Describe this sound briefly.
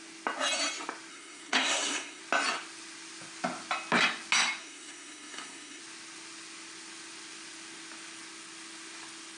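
A knife clacking and scraping on a wooden cutting board as sliced mushrooms are pushed off into an enameled cast iron skillet.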